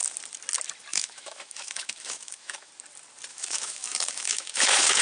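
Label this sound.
pocket chainsaw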